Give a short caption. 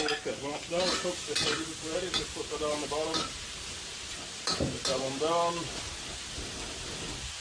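Pork and onions sizzling in a wok over a gas wok burner, stirred with a metal spatula: sharp clanks and scrapes of the spatula against the wok.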